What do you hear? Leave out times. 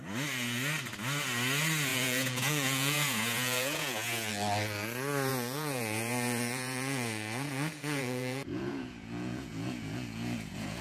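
Enduro dirt bike engines revving hard and unevenly on a steep hill climb, the pitch rising and falling with the throttle.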